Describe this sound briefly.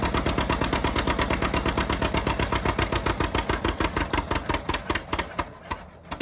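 John Deere B's two-cylinder engine running under load on a flat belt, cranking a cold John Deere 730 diesel to start it; a steady, rapid exhaust beat.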